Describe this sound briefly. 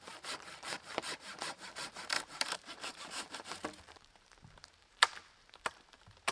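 Dead wood being broken and worked by hand.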